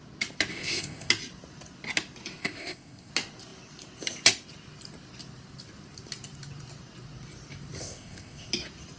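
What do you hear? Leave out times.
Metal forks and spoons clinking and scraping against plates while fried rice is eaten, in many short, irregular clinks.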